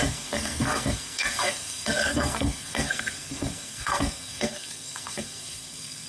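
Metal ladle stirring and scraping frying buffalo mince with peas and carrots around a steel kadai, over a steady sizzle. The scraping stops about four and a half seconds in, leaving the sizzle.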